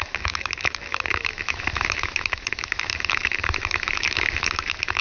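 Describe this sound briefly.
Floodwater rapids rushing and spraying around a river raft, heard from inside the boat as a dense crackling hiss with a low rumble.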